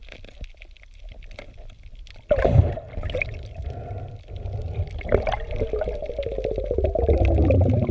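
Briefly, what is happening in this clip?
Underwater recording: two long stretches of bubbling gurgle.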